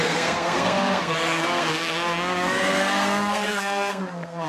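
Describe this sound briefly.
Peugeot 206 rally car driven flat out on a tarmac stage, the engine revving high and dropping again and again with gear changes and lifts.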